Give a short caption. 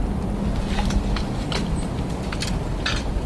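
Scattered light clicks, knocks and rustles of a trap stake and its wire being handled at the water's edge, irregular and brief.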